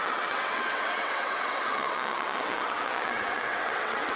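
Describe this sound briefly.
Many children's voices shouting and chattering at once, a steady din echoing in a large sports hall, with a few short knocks through it.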